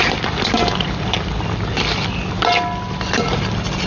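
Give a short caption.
Spatula knocking and scraping against a metal wok as mud crab pieces in coconut milk sauce are stirred: a series of sharp clinks.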